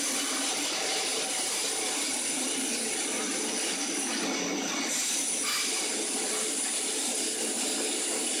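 Tokyo Metro 02 series subway car, a large-scale-renovated unit, running along the line: a steady loud rumble of wheels on rail, with thin high tones held above it.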